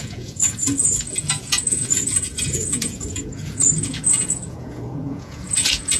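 Pigeons moving about on wooden boards in a wire-mesh loft: scattered sharp clicks and taps, with two louder clicks about three and a half and five and a half seconds in, and short, thin, high chirps repeating throughout.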